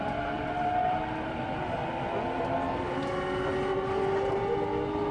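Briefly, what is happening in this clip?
JR East E233-6000 series electric train running, heard from inside the car: a steady electric motor and inverter whine of several tones, slowly rising in pitch as the train gathers speed, over rail and wheel noise.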